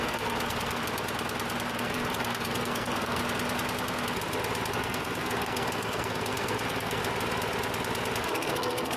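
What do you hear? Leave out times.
A cordless drill spins a small lawn mower engine over to start it.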